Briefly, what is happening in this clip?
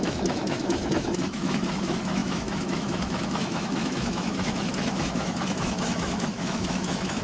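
Automatic agarbatti (incense stick) making machine running, a steady motor drone with a fast, even clatter from its stick-feeding and paste-extruding mechanism.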